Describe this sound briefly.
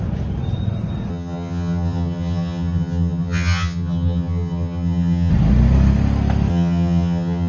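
Street traffic.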